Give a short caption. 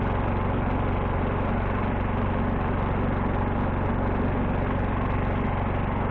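1974 John Deere 140 H3 garden tractor's single-cylinder Kohler engine running steadily at an even speed.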